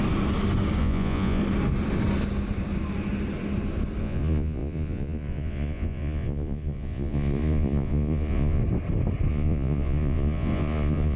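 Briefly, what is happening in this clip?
Jet airliner noise from a Boeing 767-300 freighter at its stand, being started for pushback.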